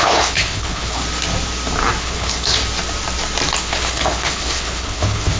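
Cellophane shrink-wrap being torn and peeled off a trading-card hobby box: faint, scattered crinkles and crackles of thin plastic, with a soft low bump about four and a half seconds in as the box is handled.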